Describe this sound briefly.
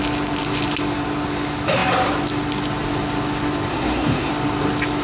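Crisp food crunching and crackling close to the microphone as it is handled and bitten. A few sharp crackles come early.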